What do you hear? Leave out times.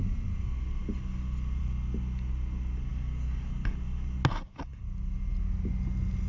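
An electrofishing boat's engine running with a steady low drone, its pitch shifting a little a few times.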